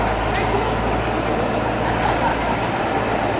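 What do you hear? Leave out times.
A police van's engine running as it drives off.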